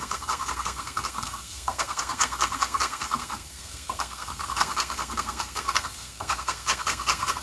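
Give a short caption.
A coin scratching the latex coating off a scratch-off lottery ticket.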